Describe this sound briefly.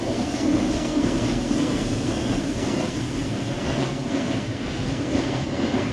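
2ES4K electric locomotive and its passenger train crossing a short railway bridge.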